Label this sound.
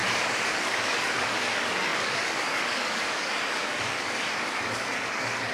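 applause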